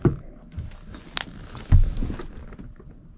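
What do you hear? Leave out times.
Irregular thumps, knocks and shuffling of someone moving across attic framing on hands and knees, bumping and handling the sheet-metal cabinet of an HVAC unit.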